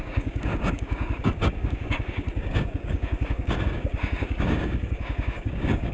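Motorcycle engine chugging at low revs, a fast, even beat, as the bike crawls up a steep, wet, rocky track. Scattered knocks and clatters come in among the beats.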